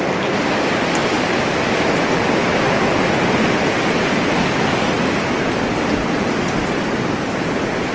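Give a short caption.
Sea surf washing steadily on the shore.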